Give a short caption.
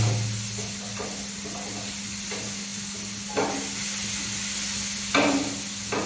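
Chicken frying and sizzling in a pan on a gas stove, with metal tongs clinking against the pan a few times as the pieces are turned.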